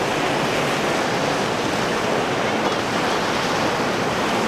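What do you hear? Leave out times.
Waves and surf with wind rushing on the microphone, over the faint steady hum of a small Yamaha outboard motor.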